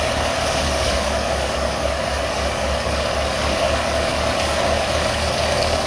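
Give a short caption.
Tractor engine running steadily under load, driving a wheat thresher through its power take-off, with the thresher's drum and fan whirring as straw is fed in.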